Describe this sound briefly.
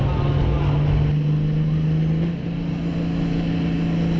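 Turbocharged diesel pro stock pulling tractor engine running at full throttle under load as it drags a weight-transfer sled.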